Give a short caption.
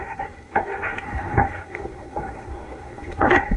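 Scattered light knocks, taps and rustles of things handled at a table, irregular.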